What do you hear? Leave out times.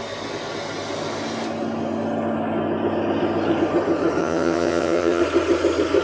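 Narrow-gauge ZDM-class diesel locomotive running slowly past at close range, its engine growing steadily louder as it nears.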